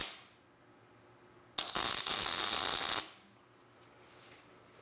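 Wire-feed welding arc crackling as steel braces are tack-welded: one tack ends just after the start, then another about a second and a half long starts about two seconds in.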